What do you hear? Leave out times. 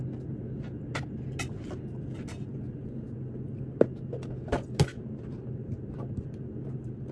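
Chinese cleaver chopping green bell pepper on a cutting board: sharp knocks of the blade on the board, irregularly spaced, some single and some in quick pairs, over a steady low hum.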